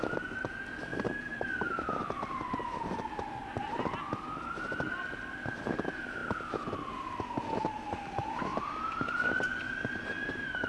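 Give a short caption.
Emergency-vehicle siren wailing.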